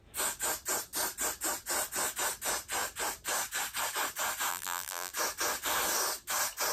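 Hand-pump spray bottle being pumped rapidly, about four short hissing sprays a second. The spraying stops shortly before the end.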